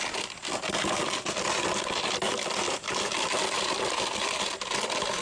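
Empty plastic water bottle crackling and crunching without a break as Cane Corso puppies bite and tug at it, with a few louder pops.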